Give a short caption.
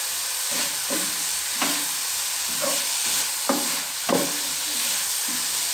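Wooden spatula stirring a moist grated-coconut and sugar mixture cooking in ghee in a pan, over a steady frying sizzle.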